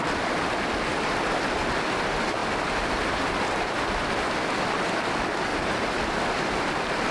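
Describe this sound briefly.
Mountain river running over a rocky bed: a steady rush of flowing water, its tone shifting slightly a few times.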